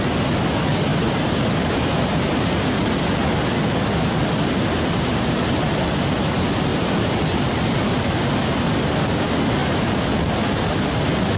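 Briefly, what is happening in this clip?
Niagara Falls pouring down close by: a loud, steady rush of falling water.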